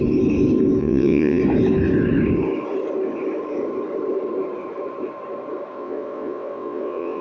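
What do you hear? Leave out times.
Electric bike under way at speed: a steady motor whine.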